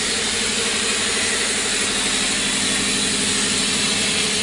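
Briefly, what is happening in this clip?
CNC plasma cutting torch cutting through steel plate: a loud, steady hissing rush of the plasma arc and air jet, with a lower hum beneath that shifts in pitch now and then.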